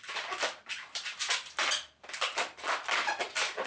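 Latex modelling balloon squeaking and rubbing as it is twisted and its sections locked together, an irregular run of short squeaks.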